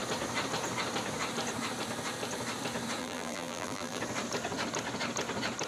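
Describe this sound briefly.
Old 20 hp black single-cylinder diesel engine running steadily.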